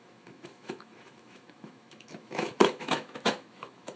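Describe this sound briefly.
Packing tape on a cardboard shipping box being cut and pulled open by hand: irregular scrapes and clicks of the blade and fingers on the tape and cardboard, with the box shifting on the table.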